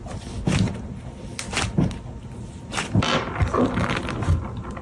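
Fluffy green slime being squeezed, stretched and kneaded by hand, giving a few faint, soft crackles and squishes, the loudest about three seconds in.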